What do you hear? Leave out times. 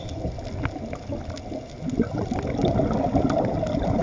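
Scuba diver breathing through a regulator, recorded underwater.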